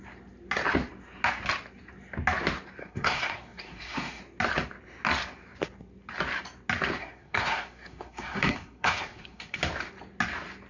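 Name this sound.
fork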